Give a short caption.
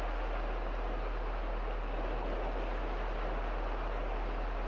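Small sea waves breaking and washing in shallow water.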